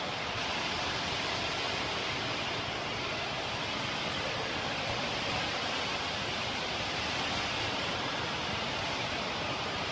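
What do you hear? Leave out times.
Pressure washer spraying water from a wand lance against a wall.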